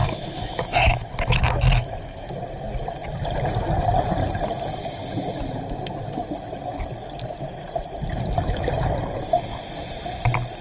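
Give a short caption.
Scuba regulator breathing and exhaled bubbles heard underwater through a camera housing.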